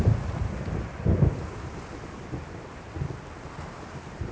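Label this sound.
thunder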